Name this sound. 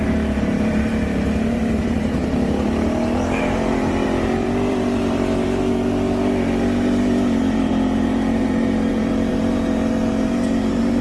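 ATV engine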